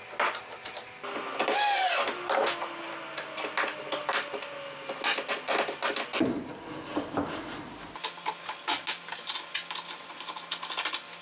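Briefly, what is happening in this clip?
Small clicks and taps of metal parts, screws and a hex key being handled while guide blocks are fitted to a homemade band saw.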